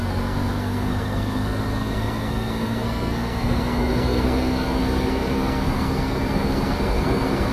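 Triumph Tiger 800's three-cylinder engine running steadily while the motorcycle is ridden along, with a steady rush of wind and road noise. The engine note climbs slowly over the second half.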